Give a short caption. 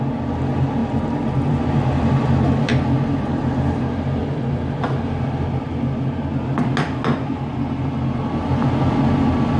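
Butter sizzling softly in a nonstick frying pan over a steady low hum, with a few sharp clicks of the spatula and garlic against the pan.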